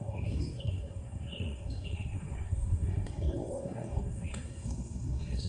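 Songbirds chirping: a run of short, high notes that step up and down in pitch, over a low, steady rumble.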